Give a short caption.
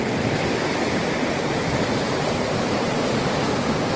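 Mountain river rushing over rocks and through whitewater rapids: a steady, full rush of water.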